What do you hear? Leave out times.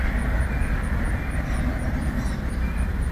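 Outdoor yard ambience.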